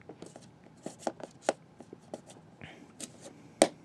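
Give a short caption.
Scissors snipping through plastic shrink-wrap on a DVD case while hands crinkle and peel it: an irregular run of sharp crackles and clicks with short rustles between.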